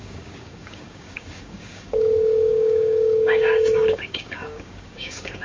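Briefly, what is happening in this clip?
Telephone ringback tone of an outgoing call ringing unanswered, heard through a phone on speaker.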